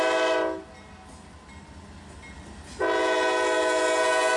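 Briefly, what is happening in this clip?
Air horn of a passing Norfolk Southern GE freight locomotive, sounding a multi-note chord in a long blast, a short blast and another long blast, over the rumble of the locomotives going by.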